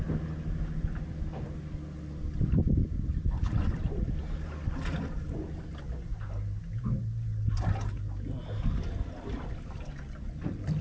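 Low steady hum of the boat's engine idling, its pitch stepping up slightly about six seconds in, over water washing against the hull. A few sharp knocks cut through, the loudest a thump about two and a half seconds in.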